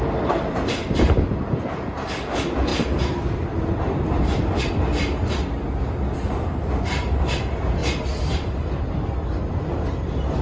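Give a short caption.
Vintage New York City subway cars pulling into an underground station and running past along the platform.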